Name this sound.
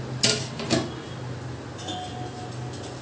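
pot lid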